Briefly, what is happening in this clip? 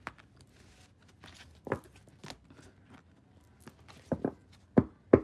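A tarot deck being handled and shuffled on a table. Soft card rustling and sliding comes first.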